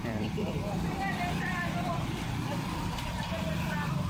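A steady low hum from a running engine, with faint voices over it and a brief spoken word near the start.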